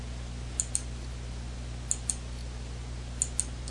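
Computer mouse button clicked three times, each click a quick press-and-release pair, spaced a little over a second apart. The clicks are faint, over a low steady hum.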